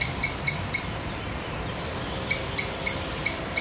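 A bird chirping in two quick runs of short, high calls, about four a second, with a pause of over a second between the runs, over a faint outdoor hiss.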